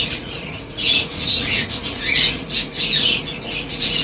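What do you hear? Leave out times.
Alexandrine parakeets chirping and chattering in a dense, unbroken run of short high calls, over a faint steady hum.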